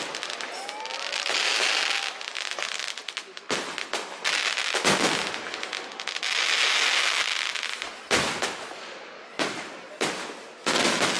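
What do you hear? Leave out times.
Aerial firework shells bursting: a rapid string of sharp bangs.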